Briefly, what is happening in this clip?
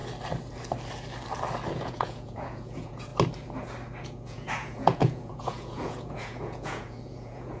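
A metal spoon scraping and clicking against a bowl of ice cream, with soft eating sounds, in short scattered strokes over a low steady hum.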